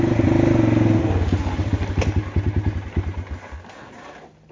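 ATV engine running, then winding down: its firing slows into separate chugs that spread further apart and die out a little over three seconds in, as when the engine is switched off. A single sharp click sounds partway through.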